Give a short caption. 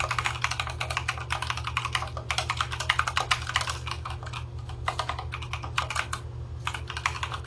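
Mechanical keyboard typing on stock Konpeitou switches in an FR4 plate with PBT keycaps: fast, continuous keystrokes with a few brief pauses.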